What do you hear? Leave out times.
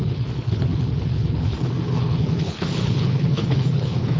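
Alpine slide sled running fast down its trough-shaped chute: a loud, steady low rumble from the sled on the track.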